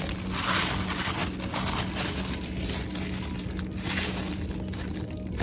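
Diced red onion tipped from a bowl into a glass mixing bowl of chopped vegetables, the pieces rustling and pattering down, loudest about half a second in. A short knock near the end.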